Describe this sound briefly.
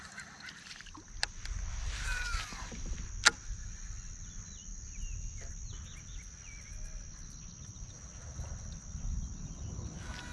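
Outdoor ambience at a lake.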